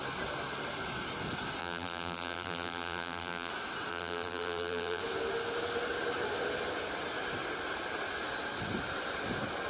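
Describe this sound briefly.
Airbus A380-861's four Engine Alliance GP7270 turbofans running on the runway.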